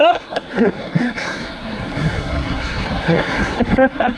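Wind and choppy waves buffeting a small canoe, a steady rushing noise, broken by a few short shouted exclamations from the paddlers.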